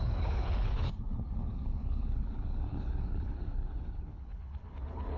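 Deep, steady low rumble from a teaser video's soundtrack played over a hall's speakers, with a hiss over it that cuts off sharply about a second in.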